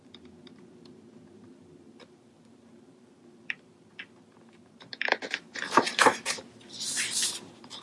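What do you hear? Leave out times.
Cardstock sheets handled on a cutting mat.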